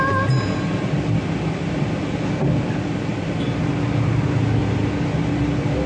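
The last held note of a sung backing track ends about half a second in, leaving a steady low mechanical hum with a faint steady tone.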